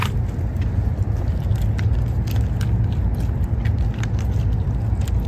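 Small wet crackles and clicks of fingers tearing the gills and throat out of a freshly caught yellowtail snapper, sharpest right at the start. A steady low rumble runs underneath.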